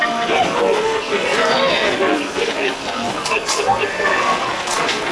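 Several people talking over one another: indistinct, overlapping conversation.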